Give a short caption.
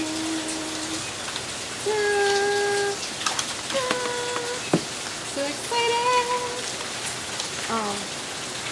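Steady heavy rain, with sharp clicks and rustles of scissors cutting through the tape of a cardboard shipping box and the flaps being pulled open.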